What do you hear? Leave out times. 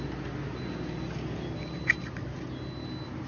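A vehicle engine runs steadily and grows slowly louder, with a few sharp clicks and knocks from handling along the way.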